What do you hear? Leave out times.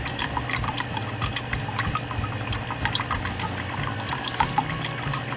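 A thin stream of fresh cold-pressed apple cider running from a clear plastic tube into a bucket of cider, trickling steadily with many small splashes onto the foam.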